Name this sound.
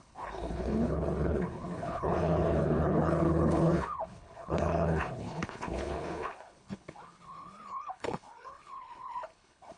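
dog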